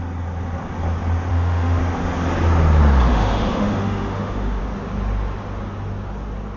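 A motor vehicle drives past with a low engine rumble. It grows louder to a peak about two and a half seconds in, the engine pitch dropping as it passes, then fades away.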